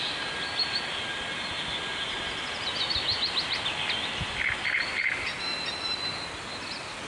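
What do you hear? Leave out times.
Great reed warbler singing.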